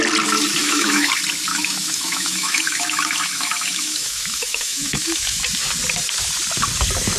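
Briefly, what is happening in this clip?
Rice being washed by hand in water in an aluminium pot, with sloshing and small splashes.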